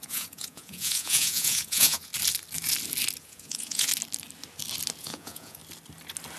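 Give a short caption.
Close-miked eating sounds: a wooden spoon stirring sticky rice mixed with crumbled seasoned laver in a ceramic bowl, with wet, crackly chewing of mouthfuls, heard as dense irregular clicks and squelches.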